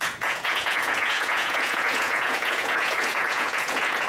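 Audience applauding: a loud burst of clapping that starts suddenly and keeps up steadily.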